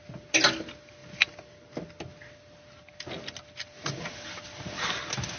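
Scattered light clicks and scrapes of a hand tool working the hold-down screw on a turbocharger's VGT actuator, a few separate ticks spread about a second apart, with a faint steady thin tone underneath.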